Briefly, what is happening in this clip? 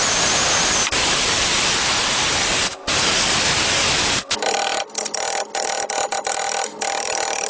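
Die grinder spinning a large carbide burr against the cast-iron Ford 300 straight-six cylinder head, grinding down the tapered pins stitched into a cracked valve seat.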